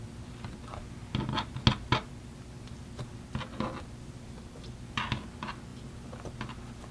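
Clear slime loaded with crumbled pressed eyeshadow and glitter being folded and squeezed by hand, giving faint sticky clicks and crackles in a few short clusters, the loudest a little over one and a half seconds in.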